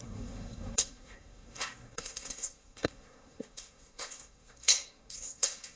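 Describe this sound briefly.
Bicycle parts being taken apart with small metal hand tools, a hex socket driver and a chain breaker: a string of sharp clicks and light metallic clinks.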